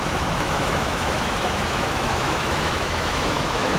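Steady rush of water and wash around a 12-foot aluminum V-hull boat running at top speed, with its ePropulsion Spirit 1.0 Plus electric outboard very quiet beneath it.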